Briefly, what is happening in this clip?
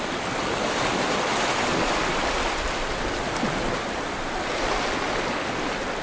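Wind and water rushing aboard a moving yacht on open sea: a steady noisy rush.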